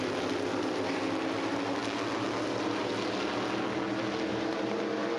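A pack of Groundpounder vintage-coupe modified race cars running hard together, several engines overlapping in one loud, steady drone. It eases off slightly at the very end.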